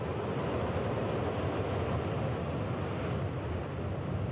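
Steady rushing roar with no separate impacts: a high-rise building collapsing, heard from far off.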